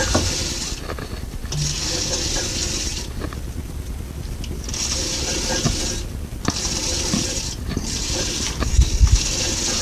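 A file rasping against the rim of a cast hand wheel spinning in a metal lathe: a hissing scrape in strokes of one to two seconds, about five times with short breaks between, over the lathe's low running sound.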